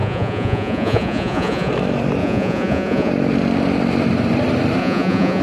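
Motorcycle engine running over a rush of road and wind noise, its pitch rising slowly through the second half as it speeds up.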